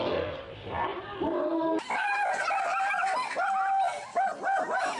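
A dog barking and yelping, then from about two seconds in a fast run of short, high yelping barks.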